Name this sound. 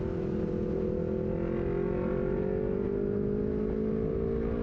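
motorcycle exhaust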